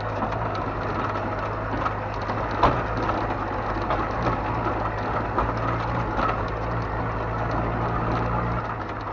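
Ford Ranchero pickup's engine running steadily at low speed, heard from inside the cab, with scattered knocks and rattles as it rolls over loose stones and rough gravel; one sharper knock about three seconds in.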